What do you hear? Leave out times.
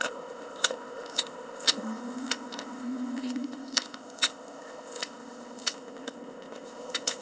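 Chef's knife cutting bell peppers on a plastic cutting board.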